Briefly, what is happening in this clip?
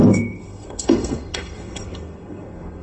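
Cutlery and crockery clinking a few times.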